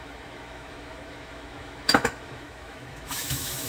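Olive brine poured from a jar into a glass bowl of chopped vegetables: a single sharp clink about halfway through, then the splashing pour of the liquid near the end.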